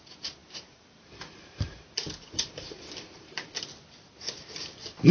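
A cardboard knife box being opened with a knife blade: scattered light clicks, ticks and scrapes of the blade and packaging, with one louder short squeak-like sound near the end.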